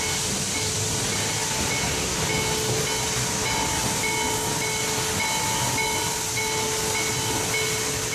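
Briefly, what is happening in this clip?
Chesapeake & Ohio #1309, a 2-6-6-2 Mallet steam locomotive, hissing loudly as steam blows from its open cylinder cocks while it rolls slowly up. A faint ringing tone repeats evenly underneath the hiss.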